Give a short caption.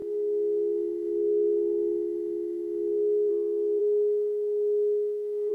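Crystal singing bowls ringing.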